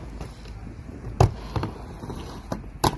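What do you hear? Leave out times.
Skateboard riding a ramp: a steady low rumble of wheels rolling, broken by about ten sharp knocks at uneven intervals from the board and trucks hitting the surface and coping.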